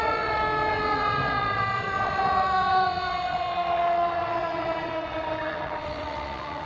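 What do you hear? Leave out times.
Fire engine siren.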